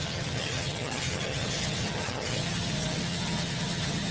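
1967 Chevelle's carbureted V8 idling steadily on a newly installed distributor, with the ignition timing not yet set. Its note changes slightly a little over halfway through.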